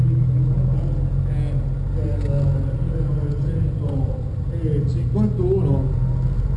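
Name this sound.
car engine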